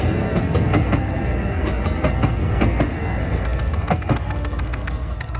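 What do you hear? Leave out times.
Kishin Line two-car diesel railcar running past and away: a low rumble of engine and wheels that slowly fades, with wheel clicks over the rail joints.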